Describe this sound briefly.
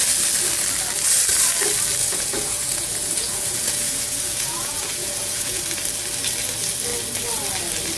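Pork sizzling on a small charcoal grill, the hiss swelling and easing in several bouts, with a few sharp clicks.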